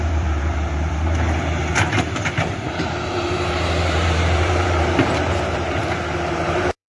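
Remote-control toy excavator's small electric motors and plastic gearing whirring steadily, with a quick run of clicks about two seconds in; the sound cuts off abruptly near the end.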